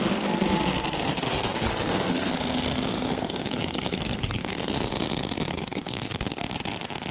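Wind rushing over the microphone together with road and tyre noise from a Dualtron Thunder electric scooter riding at speed. The noise eases off a little over the last few seconds.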